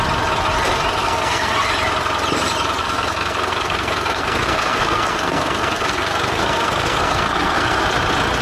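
Engine of a lifted off-road 4x4 running steadily at low revs as it drives slowly down a trailer's ramps, getting a little louder near the end.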